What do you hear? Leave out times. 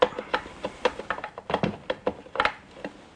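Irregular plastic clicks, taps and knocks from a 4th-gen Pontiac Firebird taillight housing as its bulb sockets are twisted in and the wiring is handled.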